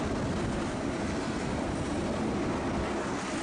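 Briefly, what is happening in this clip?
Freight train of loaded waste-container cars rolling past at close range: a continuous rumble and clatter of wheels on rail, with a faint wheel squeal at times.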